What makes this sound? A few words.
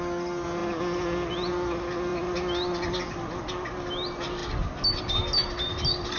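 insect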